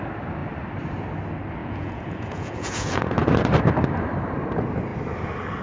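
Wind buffeting the microphone over a steady low rumble, with a louder, crackling gust from about two and a half to four seconds in.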